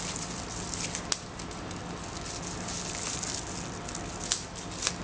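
Soft rustling of a plastic-lined ear wrap and hair as a small rubber elastic band is twisted tightly around the wrapped poodle ear, with a few sharp little clicks: one about one and a half seconds in, two more near the end.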